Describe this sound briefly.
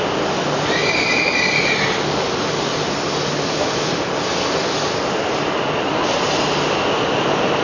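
E6 series shinkansen electric train pulling out and gathering speed past the platform.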